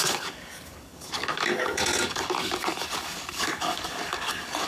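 Hands opening a small box and its packaging: scattered clicks, scrapes and rustles, with a denser crinkling burst about two seconds in.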